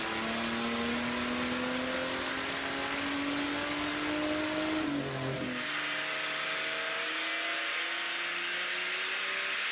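Supercharged Ford six-cylinder engine pulling under load on a chassis dyno, its pitch climbing steadily as the revs rise. About five and a half seconds in, the note breaks off and gives way to a lighter engine sound that again rises slowly in pitch.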